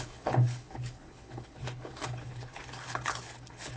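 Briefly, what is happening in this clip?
Foil wrapper of a basketball trading-card pack being torn open and crinkled by hand: an irregular run of crackling rustles.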